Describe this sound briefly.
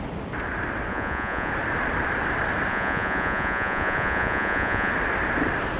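Steady roar of whitewater rapids at the Great Falls of the Potomac.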